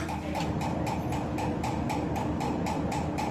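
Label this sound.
machine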